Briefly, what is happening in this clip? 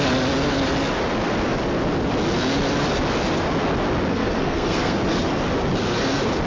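Two-stroke 250 dirt bike engine under way on a trail, revving up and down with the throttle, with wind noise on the helmet microphone.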